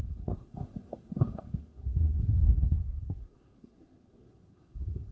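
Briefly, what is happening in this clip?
Handheld microphone handling noise: low rumbles and scattered taps and knocks as the mic is carried and gripped.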